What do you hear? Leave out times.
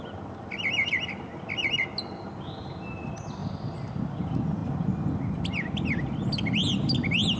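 Northern mockingbird singing in short phrases, each repeated several times, some sweeping sharply upward.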